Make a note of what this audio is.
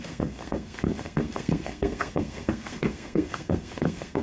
Sound effects > Human sounds and actions
Footsteps w Clothes Loop
Heavy boots walking on tile floor loop with body/clothes shuffling movement sound.